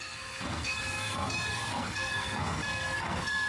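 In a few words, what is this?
steam locomotive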